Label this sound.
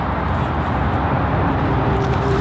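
background noise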